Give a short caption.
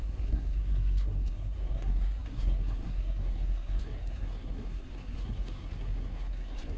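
Car driving on a wet road in heavy rain, heard from inside the cabin: a steady low rumble of engine and tyres, with scattered light taps of rain on the car.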